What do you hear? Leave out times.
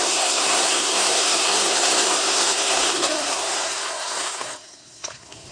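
Worx 8-amp corded electric chainsaw with an 8-inch bar, mounted on its extension pole, running in several bursts as it cuts tree branches.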